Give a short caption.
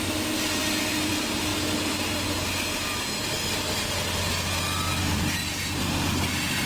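Freight train rolling past with a steady rumble of locomotives and tank cars.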